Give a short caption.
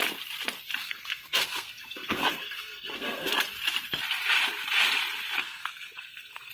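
Dry leaves, twigs and plant stems rustling and crackling as they are handled and pushed through.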